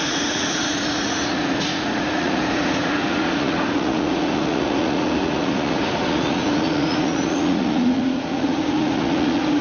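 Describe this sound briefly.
The 9 kW spindle of a CNC woodworking router running with a steady whine while it cuts grooves in a board, over steady machine noise.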